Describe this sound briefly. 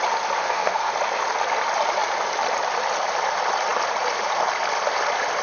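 Small stream splashing down a little cascade over stones, a steady, even rush of water.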